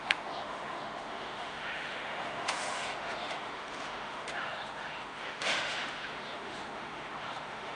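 Outdoor background with faint distant voices, a single sharp click just after the start and a short rush of noise about two-thirds of the way through.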